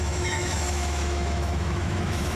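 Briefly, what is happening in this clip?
Amtrak GE Genesis diesel-electric locomotive and its passenger cars passing close by at a station, with a loud steady rumble and repeated clicking from the wheels over the rail joints.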